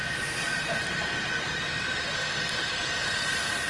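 Train on the adjacent track: a steady rumble and noise with a high, even squealing tone over it.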